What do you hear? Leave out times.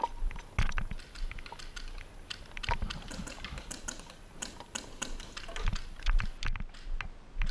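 Irregular sharp pops and clicks of paintball markers firing around the field, some close and several farther off.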